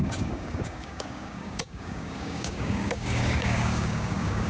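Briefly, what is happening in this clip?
Big knife blade scraping scales off a large rohu on a wooden block, a continuous rasping scrape.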